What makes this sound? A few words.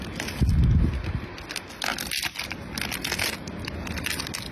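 plastic wrapper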